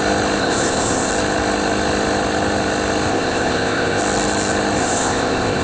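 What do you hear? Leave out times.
Steady motor hum holding several fixed tones over a low rumble, unchanging throughout.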